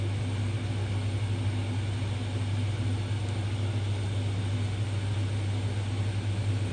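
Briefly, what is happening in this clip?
A steady low motor or fan hum.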